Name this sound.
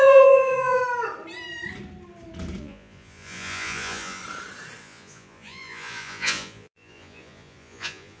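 rooster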